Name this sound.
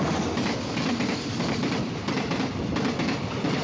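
freight train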